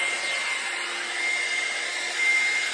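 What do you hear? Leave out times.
Handheld hair dryer running steadily, blowing wet acrylic pour paint across a canvas: rushing air with a constant high whine.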